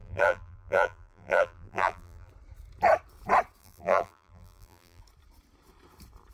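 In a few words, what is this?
dog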